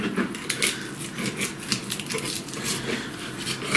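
Kitchen knife cutting a herring's fillets off the backbone on a plastic cutting board: soft scrapes and small clicks of the blade against bone and board, the loudest just before the end.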